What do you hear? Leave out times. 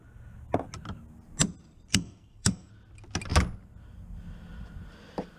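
Hammer blows and a pry bar striking and levering at the cabinet of a big-screen projection TV to break it apart. The knocks and cracks come in quick runs.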